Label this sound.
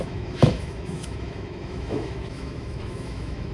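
cup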